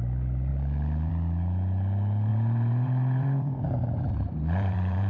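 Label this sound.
car exhaust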